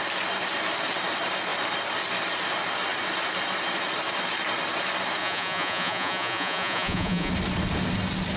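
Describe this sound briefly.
Wet squelching and crackling as gloved hands rub red pepper seasoning into napa cabbage leaves in a stainless steel pan, making kimchi.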